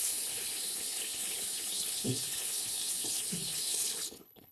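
Sink faucet running into the basin, shut off about four seconds in.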